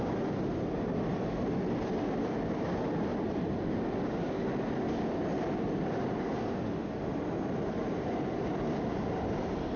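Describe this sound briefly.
1975 R46 New York City subway train running into the station. Its wheels click over rail joints as it comes closer, building to a loud, steady rumble as the cars pass close by.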